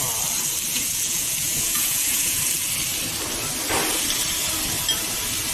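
Meat and bean sprouts sizzling on a domed jingisukan grill pan, a steady hiss.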